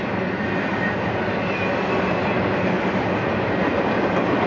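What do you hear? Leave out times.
Double-stack intermodal well cars rolling past on steel rails.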